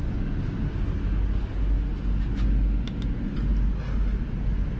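Class 221 Super Voyager's underfloor diesel engine idling, a steady low rumble heard inside the carriage while the train stands at the platform. A few faint clicks come about three seconds in.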